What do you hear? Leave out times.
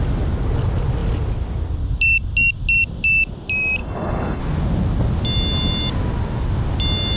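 Wind rushing over the microphone in flight, with a paragliding variometer beeping.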